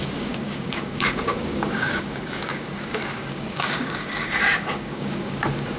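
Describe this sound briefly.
Knife slicing through a thick slab of bacon on a wooden cutting board: soft scrapes and small clicks.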